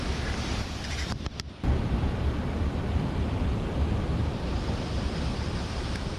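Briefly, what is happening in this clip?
Steady rush of a waterfall pouring into its pool, with wind rumbling on the microphone.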